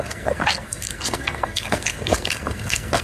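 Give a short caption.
Close-up eating sounds.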